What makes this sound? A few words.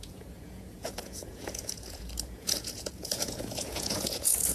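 plastic wrap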